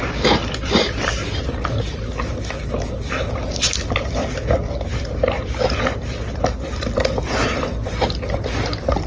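Basset hound licking out an empty ceramic food bowl: faint, irregular small clicks and taps of tongue and muzzle against the bowl.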